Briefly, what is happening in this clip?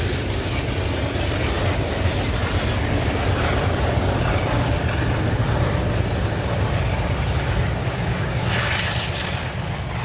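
Two New South Wales 44 class ALCO diesel-electric locomotives passing under load, their engines running with a steady low drone over the noise of wheels on the rails.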